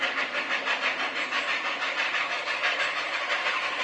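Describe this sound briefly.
Puffing Billy narrow-gauge steam locomotive working along the line, its rapid exhaust beats and hiss growing steadily louder as it approaches.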